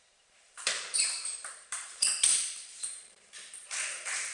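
Table tennis rally: after a short quiet serve toss, a quick run of sharp clicks as the celluloid ball strikes the bats and the table, then a louder stretch of noise near the end as the point ends.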